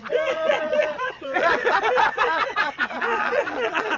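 Several men laughing hard together, their laughter overlapping.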